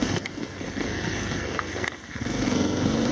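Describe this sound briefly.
Honda CRF250L's single-cylinder four-stroke engine running as the motorcycle rides a rough dirt track.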